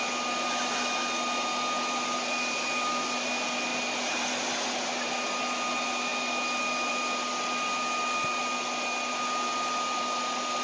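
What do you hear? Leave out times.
Handheld hair dryer blowing steadily while a small puppy barks at it several times in short bursts.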